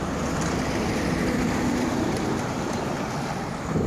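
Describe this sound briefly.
Heavy truck with a multi-axle trailer passing close by.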